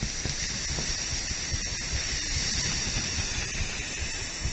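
Trevally fillets sizzling on a hot stainless steel barbecue hotplate: a steady high hiss.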